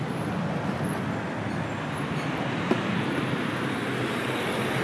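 Steady street traffic noise, with one small click about three seconds in.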